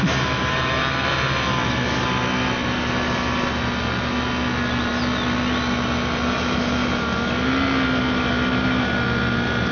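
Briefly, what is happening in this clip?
Small fuel-burning engine of a remote-controlled airship buzzing steadily in flight, its pitch rising slightly now and then as the throttle shifts.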